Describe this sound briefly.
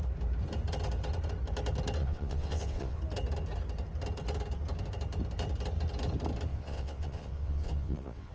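Vehicle on the move: a loud, steady low rumble with frequent rattles and knocks.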